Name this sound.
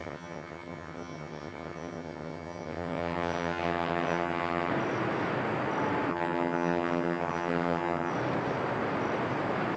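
rushing noise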